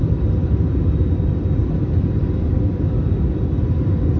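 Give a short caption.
Steady low rumble of airliner cabin noise aboard an Airbus A320neo, the even roar of engines and airflow with no change in level.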